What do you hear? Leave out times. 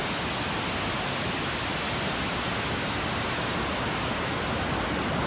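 Starship SN8's three Raptor engines firing at liftoff.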